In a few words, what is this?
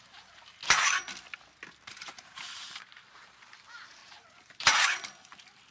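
BMX bike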